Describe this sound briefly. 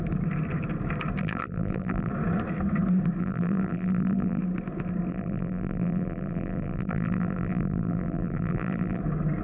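Bicycle rolling along a paved street: a steady rumbling hum of riding noise, with scattered light clicks and rattles.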